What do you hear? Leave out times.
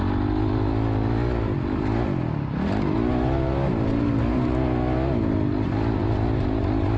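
Dirt bike engine heard on board while riding a motocross track. Its pitch climbs and drops again and again as the bike accelerates, shifts gear and rolls off.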